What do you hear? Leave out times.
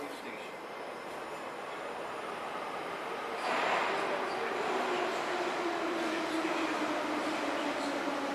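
St. Petersburg metro train, including an 81-723.1 car, pulling out of the station.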